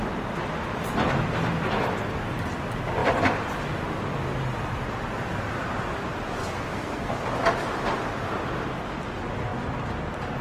Lexington Av/E 52 St, New York, NY, USA - Walking down Lexington Ave.
Walking down Lexington Ave.